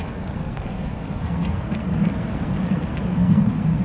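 A cat chewing and licking wet food, faint small clicks, over a steady low rumble that swells about three and a half seconds in.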